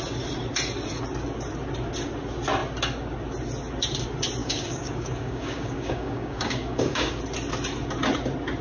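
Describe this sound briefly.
Metal spoon clinking and scraping against a metal mesh strainer and the pot as washed rice is knocked out into the pot.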